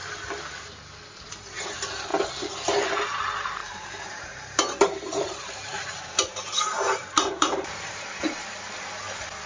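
Marinated chicken sizzling in hot oil in a steel kadai while a metal spatula stirs it. The spatula scrapes and clinks against the pan, with sharp scrapes clustered from about four and a half to seven and a half seconds in.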